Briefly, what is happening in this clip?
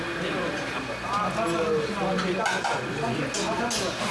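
A metal spoon clinking against stainless steel noodle bowls as sauce is spooned into them, with a few sharp clinks.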